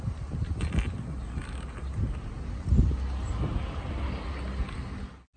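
Wind rumbling on the microphone, with faint knocks and rustles as a full-face motorcycle helmet is pulled down over the head. The sound drops out briefly near the end.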